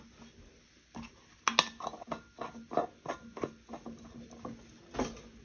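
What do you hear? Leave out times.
Plastic screw-on lids being twisted onto two jars of milk.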